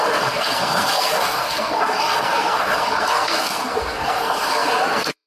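Shallow stream running and trickling over rocks, with one sharp knock about three and a half seconds in. The sound cuts off suddenly near the end.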